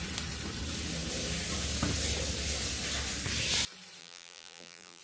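Water poured into a hot iron wok of frying potatoes and drumstick stalks, splashing and sizzling as it meets the hot oil, with a wooden spatula stirring. The sound cuts off suddenly about four seconds in, leaving only a faint hush.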